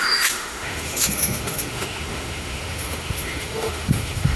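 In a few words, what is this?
bird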